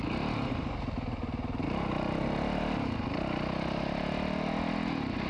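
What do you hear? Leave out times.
Dirt bike engine heard from on board while riding.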